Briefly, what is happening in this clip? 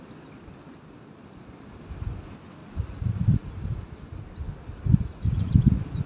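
Small birds giving many quick high chirps over a steady outdoor hiss.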